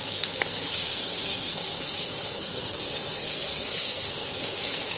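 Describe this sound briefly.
Eggs with jalapeños and cheese sizzling in a small skillet on a camp stove.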